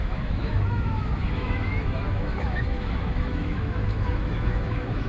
Bihu Park, Taipei City - Walk in the park
Walk in the park, Traffic Sound
Binaural recordings